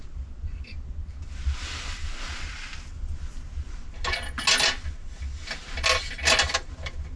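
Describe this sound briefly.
Small metal objects clinking and being handled, with a low rumble under them.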